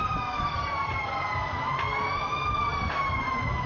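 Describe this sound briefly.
Several fire truck sirens wailing at once, their pitches slowly rising and falling out of step with one another, over a low background rumble.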